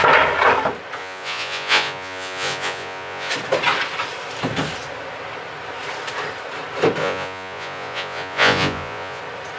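Old wooden boards being handled and set down on a wooden frame, knocking and scraping against each other: a loud cluster of wooden knocks at the start, scattered smaller bumps and scrapes after, and another sharp knock near the end.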